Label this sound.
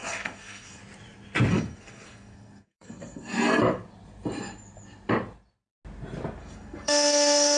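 router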